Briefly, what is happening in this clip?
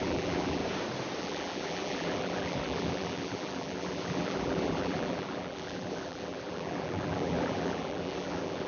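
Ocean surf: waves breaking and washing in.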